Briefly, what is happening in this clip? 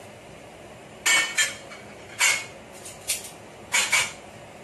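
Metal kitchen utensils and pots clinking and knocking: a string of short, sharp clinks.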